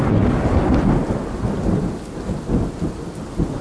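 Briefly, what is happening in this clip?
Thunderstorm: thunder rolls over steady rain.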